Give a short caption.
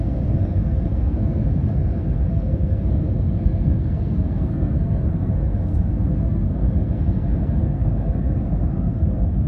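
Cabin sound of a Boeing 737-300's CFM56-3B2 turbofan engines at takeoff thrust, heard over the wing.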